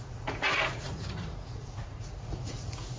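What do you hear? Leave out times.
Paper rustling as narrow strips of patterned scrapbook paper are handled.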